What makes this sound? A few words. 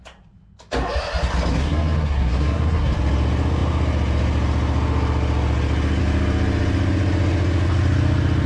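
mower engine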